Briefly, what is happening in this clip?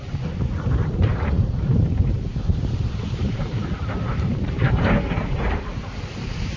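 Strong wind buffeting the microphone as a low rumble, over choppy sea waves slapping and splashing against a steel pontoon barge.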